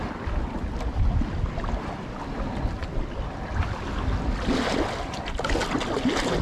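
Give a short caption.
Sea kayak paddle strokes dipping and splashing, with water slapping against the hull and rocks, over a low rumble of wind on the microphone.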